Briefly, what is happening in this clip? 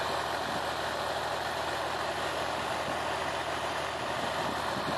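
Robinson R44 Raven II helicopter idling on the ground, its six-cylinder piston engine running at a steady pitch and level.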